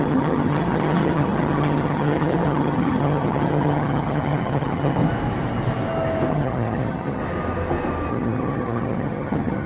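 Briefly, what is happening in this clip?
Running sound inside a JR East 209 series 500 subseries electric train car.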